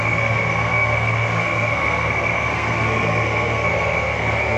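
A steady low electrical hum with a thin, high, constant whine above it: the drone of a running appliance in a small room.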